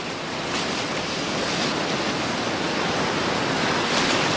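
Flood-swollen river rapids rushing and crashing: a steady, loud churning of turbulent water.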